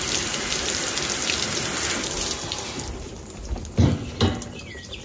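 Heavy spray of water, simulated heavy rain, pelting a camping lantern and a metal patio table in a water-resistance test, fading out about halfway through. Then two dull knocks, and a bird starts chirping rapidly near the end.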